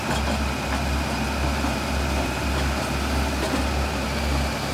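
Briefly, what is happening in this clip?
Kobelco TLK 860 backhoe loader's diesel engine running steadily while the backhoe boom and bucket are worked, with a steady high whine over the engine.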